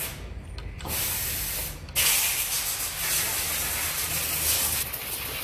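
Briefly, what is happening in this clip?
A spray hissing at a motorcycle's front brake caliper: about seven short puffs in quick succession.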